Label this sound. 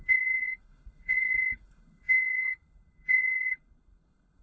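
car chime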